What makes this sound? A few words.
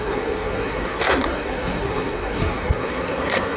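kindling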